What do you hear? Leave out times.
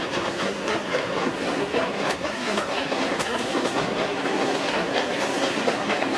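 Heritage train coaches rolling out of a station.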